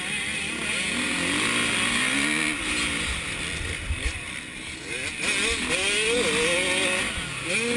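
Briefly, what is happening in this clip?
Motocross dirt bike engine revving up and easing off over and over while the bike is ridden hard round the track, its pitch rising and falling with the throttle.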